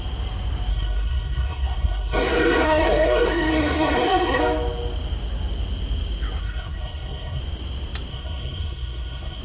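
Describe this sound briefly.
Model diesel train running with a steady low rumble.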